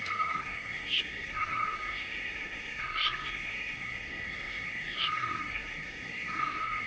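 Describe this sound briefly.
Outdoor insect chorus: a steady high drone.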